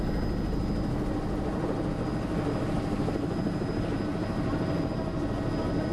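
Helicopter hovering just above a helipad, heard from inside the cabin: its turbine and rotor run steadily, a thin high whine over a dense low drone.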